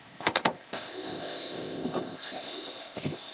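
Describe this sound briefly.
Cordless drill boring into pine in several bursts.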